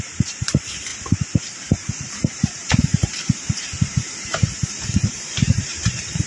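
Footsteps on a dirt forest path littered with dry leaves: a run of quick, irregular soft thuds with occasional sharp crackles, over a steady high hiss.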